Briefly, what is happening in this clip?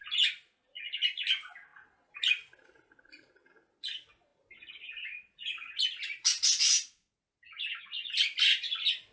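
Budgerigar chatter and warble.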